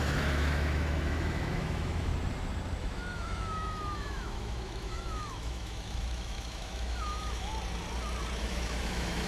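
Diesel tractor engines running as they drive past one after another: a red cab tractor's engine at close range fades as it moves away, then a blue cab tractor's engine grows louder as it comes near the end. A few short bird chirps sound in the lull between them.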